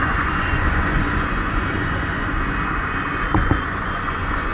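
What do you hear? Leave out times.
Wind rushing over the microphone and a small motorbike engine running steadily while riding along a road.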